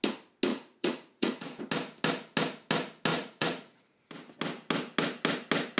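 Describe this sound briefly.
Small hammer tapping brads into a thin wooden strip on the back of a mirror frame. A few scattered knocks come first.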